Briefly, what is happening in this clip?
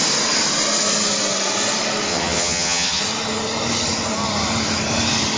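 Diesel pulling tractor's engine running at full throttle under load as it drags the sled, heard as a steady, loud, hissing noise.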